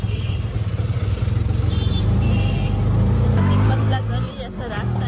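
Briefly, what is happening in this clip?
Auto-rickshaw engine heard from inside the open passenger cab while it drives, a steady low drone that eases off and picks up again a few times as the rickshaw slows and speeds up in traffic.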